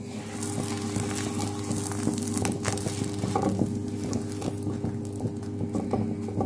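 Burger heating in a frying pan with a soft, crackly sizzle that starts about half a second in, while a metal spoon presses and scrapes on the bun and pan, over a steady low hum.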